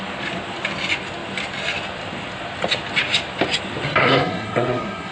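Metal spatula blade scraping and tapping against an aluminium baking tray and the cookie squares as they are pushed together, with one louder clatter about four seconds in.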